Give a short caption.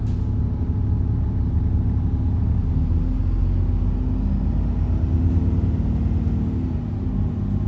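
Alexander Dennis Enviro400 Trident double-decker bus running, heard inside the passenger saloon: a steady low engine drone whose note rises and falls several times as it pulls and changes gear, with no 'hoovering' whine.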